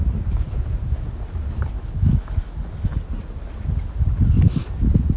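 Wind buffeting a phone's microphone outdoors: a low, uneven rumble that rises and falls, with a brief click near the end.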